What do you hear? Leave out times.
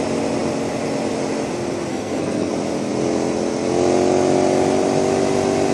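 KTM 990 SMR supermoto's V-twin through its Leo Vince exhaust under way at road speed.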